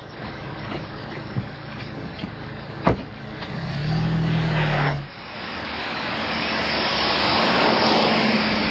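Car on the road: a sharp knock about three seconds in, a low held tone for about a second after it, then a rush of road noise that builds and holds.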